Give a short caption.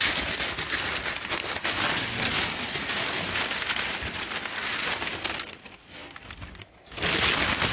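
Brown kraft packing paper rustling and crinkling as it is pulled and crumpled out of a cardboard box, in long stretches broken by short pauses.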